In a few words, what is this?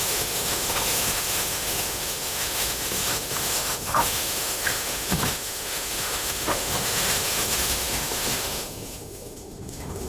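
frying pan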